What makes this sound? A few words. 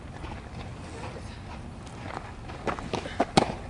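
softball bat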